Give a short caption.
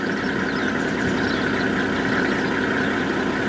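Safari vehicle's engine idling steadily.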